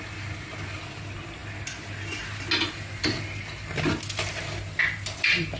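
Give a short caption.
Metal kitchen utensils clinking: a fork and a wire mesh skimmer tapping against the wok as a fried fritter is lifted out of the oil.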